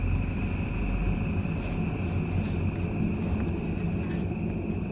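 Crickets chirping in a steady, continuous chorus, with a low rumble underneath.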